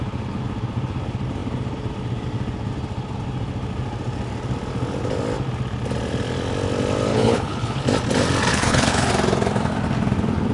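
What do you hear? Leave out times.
Several enduro dirt bikes idling together, a steady engine hum.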